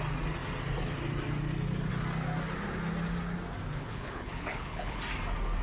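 Street traffic: a motor vehicle's engine running close by, loudest about one and a half seconds in and easing off after, over steady road noise.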